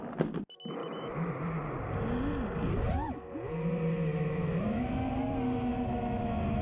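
Armattan Rooster FPV quadcopter's motors and propellers whining in flight. The pitch swoops up and down with the throttle in the middle, then holds steadier and steps higher near the end.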